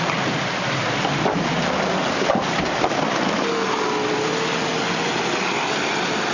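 Nissan Patrol off-road SUV driving through a stony water crossing and up a muddy track: engine running under load with tyres splashing through water and over stones. A few sharp knocks come around two and a half seconds in, and a steady engine note stands out about halfway through.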